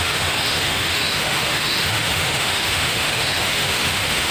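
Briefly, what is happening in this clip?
Outdoor waterside ambience.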